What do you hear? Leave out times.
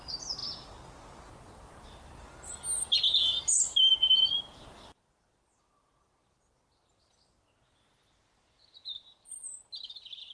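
Small songbird singing short bouts of high, quick chirps over a steady outdoor background hiss.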